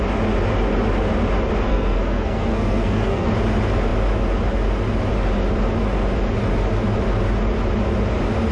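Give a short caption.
Jet aircraft in flight, heard from inside the cockpit: a steady, loud noise of engine and rushing air.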